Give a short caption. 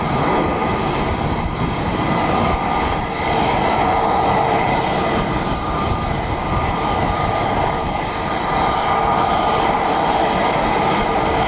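Jet airliner engines running steadily: a whine of several steady tones over a loud rushing noise, slowly growing a little louder.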